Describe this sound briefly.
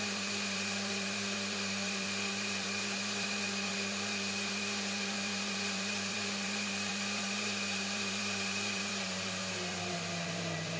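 Countertop blender's motor running loud, blending fruit and juice into a smoothie.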